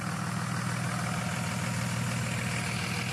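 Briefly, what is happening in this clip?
Dodge Ram pickup's engine idling steadily, driving the power-steering pump whose hydraulic pressure is used to press a seized wheel hub out of its steering knuckle.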